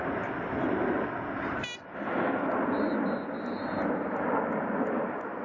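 Jet roar from the Blue Angels' F/A-18 Hornets flying over in formation: a loud, steady rushing noise that briefly dips about one and a half seconds in.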